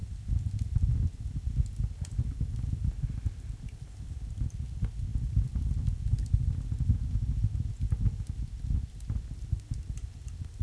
amb - fire mid
stove, fire, flame, crackle, combustion, fireplace, burning, flames, burn